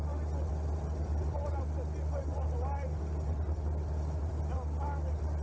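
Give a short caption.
Ford Model A's four-cylinder engine running steadily under way, heard from inside the cab as a constant low hum.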